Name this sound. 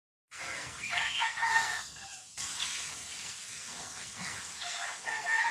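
rooster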